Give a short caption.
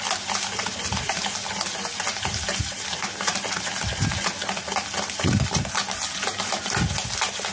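Wire whisk beating a still-runny mixture of instant coffee, sugar and warm water in a glass bowl by hand: a fast, steady clatter of whisk wires against the glass, with occasional dull knocks. This is the early stage of whipping dalgona coffee, before the mixture turns light and frothy.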